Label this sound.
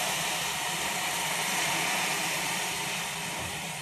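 frying pan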